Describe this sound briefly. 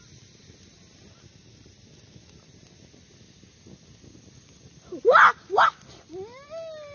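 A boy's voice.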